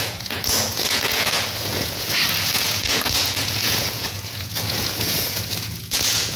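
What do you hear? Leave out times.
Plastic bubble wrap being squeezed and twisted by hand, crinkling, with many sharp, irregular pops as the bubbles burst.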